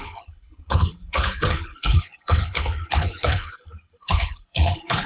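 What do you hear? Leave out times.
Computer keyboard being typed on in quick runs of keystrokes, broken by short pauses.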